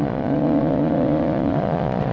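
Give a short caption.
BMW M140i's tuned B58 turbocharged straight-six engine, heard from inside the cabin, pulling hard at high revs under acceleration. The engine note climbs steadily and dips briefly several times at gear changes.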